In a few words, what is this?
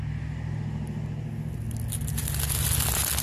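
rustling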